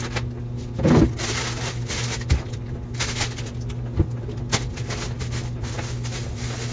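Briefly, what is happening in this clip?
Rustling of a plastic zip-top bag, with scattered clicks and light knocks as items are handled and moved around in an open refrigerator, over a steady low hum.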